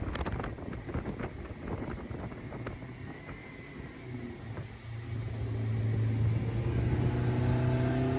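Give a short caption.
Mercury 115 outboard running the boat under way, over steady wind and water rush with surging gusts.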